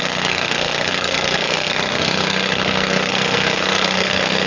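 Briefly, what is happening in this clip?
Stock-class pulling garden tractor's engine running hard under load as it drags a weight-transfer sled, with a rapid rattling beat.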